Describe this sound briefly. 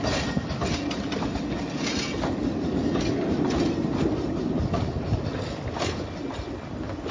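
Narrow-gauge steam train on the Talyllyn Railway approaching and running past, growing steadily louder, with its wheels clicking over the rail joints.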